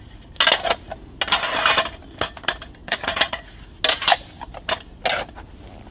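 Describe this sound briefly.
A small metal folding camp table being taken apart and folded: a run of clinks, knocks and clatters from the metal top and legs, with a couple of longer scrapes.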